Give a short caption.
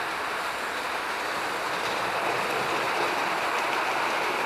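Model trains running on the layout: a steady rumble and whir of small wheels on rail and electric motors.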